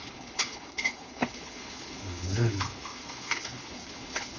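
Minced garlic sizzling in hot olive oil and butter in a frying pan as it is sautéed, with a spatula scraping and clicking against the pan several times while it is stirred.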